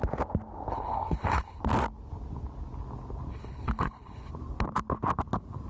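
River water heard through a phone microphone held underwater: a muffled low rumble with sharp clicks and knocks scattered through it, several in quick succession about three and a half to five and a half seconds in.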